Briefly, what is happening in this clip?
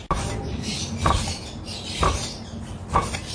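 Cleaver slicing lean pork thinly across the grain on a wooden chopping board.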